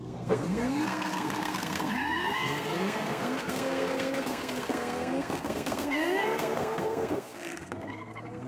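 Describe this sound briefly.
Engine-swapped performance cars revving hard in a series of short clips, the engine pitch rising and falling over and over, with tyre squeal as the rear tyres spin and smoke in burnouts.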